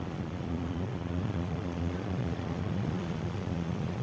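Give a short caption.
A motorcycle engine running at low speed as the bike wades through floodwater, with water rushing and splashing around it and wind noise on the microphone.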